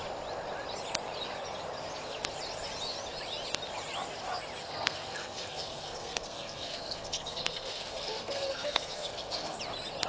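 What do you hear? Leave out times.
Outdoor ambience of several birds chirping and calling over a steady hiss.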